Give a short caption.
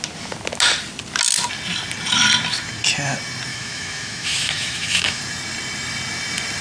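A ratchet and socket undoing the two 12 mm nuts on a Subaru EJ25 connecting-rod cap, and the steel cap being worked off.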